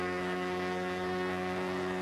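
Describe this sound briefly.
Onboard engine sound of a Suzuki GSX-R 250 sport bike at speed on a race track.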